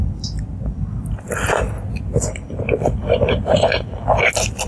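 Close-miked mouth chewing a handful of rice mixed with chicken curry, eaten by hand: after a quieter start, a run of short chewing sounds, a few a second, begins about one and a half seconds in.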